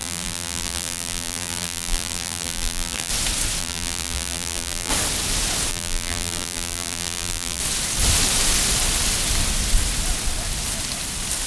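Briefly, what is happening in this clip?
Wind rustling through a hedge of dry brown leaves, the hiss swelling and fading with the gusts.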